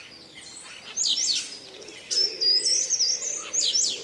Soundscapes > Nature
Ambient soundscape of a Polish forest. Recorded in Poland, this track features various birdsong and natural background sounds typical for a forest environment. No human noise or mechanical sounds. Effects recorded from the field.